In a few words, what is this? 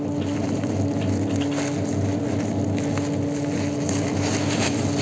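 motor hum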